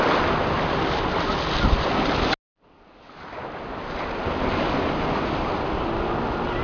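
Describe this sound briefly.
Sea waves washing in the shallows, with wind buffeting the microphone.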